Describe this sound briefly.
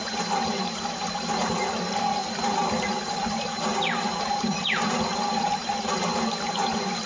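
A thin jet of water from a small homemade DC-motor water pump splashing steadily onto plastic toy trucks, over the steady whine of the little pump motor.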